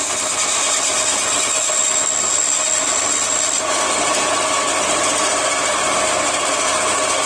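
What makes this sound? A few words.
band saw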